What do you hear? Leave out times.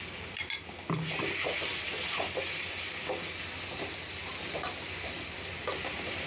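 Chopped onions and chilli paste sizzling in a metal pan while a steel spoon stirs them.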